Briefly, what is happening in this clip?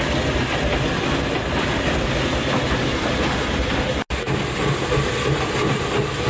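A narrow-gauge steam locomotive running with its train, heard from on board, with a steady steam hiss.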